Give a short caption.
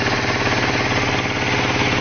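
Vertical frame saw (gang saw) running steadily, its reciprocating blades sawing through jabon logs in a rapid, continuous mechanical chatter.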